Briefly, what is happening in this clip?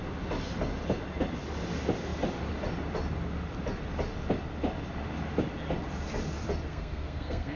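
A Long Island Rail Road DM30AC diesel locomotive passing: a short blast of its horn.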